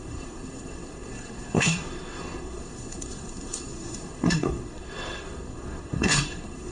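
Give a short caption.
Hands pulling apart the thick pith and flesh of a peeled grapefruit over a ceramic plate.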